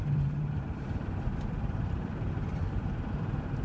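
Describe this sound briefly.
1999 GMC Suburban's 5.7 Vortec V8 running under acceleration while still cold, with an engine tick still audible. The owner suspects a lifter but has not ruled out a rod; the tick softens as the engine warms.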